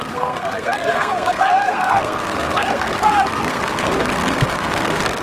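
Several people cheering and shouting over one another in celebration of a goal, with no clear words. The voices thin out into a rougher, noisier murmur in the second half.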